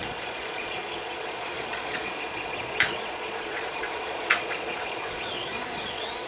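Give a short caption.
Plastic cable ties and a 3D-printed PLA filament spool being handled: a handful of sharp plastic clicks and taps, spread out, over a steady background hum.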